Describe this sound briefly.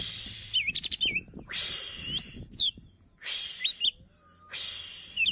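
A caged male leafbird (cucak ijo) singing without pause.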